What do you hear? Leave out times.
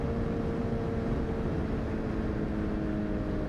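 Suzuki Hayabusa's inline-four engine running steadily at highway cruising speed over heavy wind and road noise.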